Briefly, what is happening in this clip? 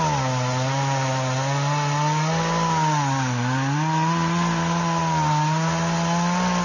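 Partner 351 two-stroke chainsaw cutting a log at full throttle, its pitch wavering under load.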